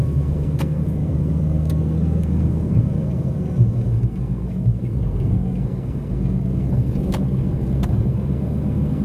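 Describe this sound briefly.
Car driving, heard from inside the cabin: a steady low rumble of engine and road noise, with a few faint clicks.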